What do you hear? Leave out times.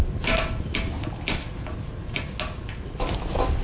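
A man breathing heavily and unevenly.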